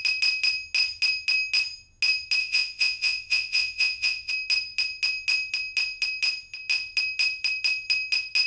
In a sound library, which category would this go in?
Sound effects > Other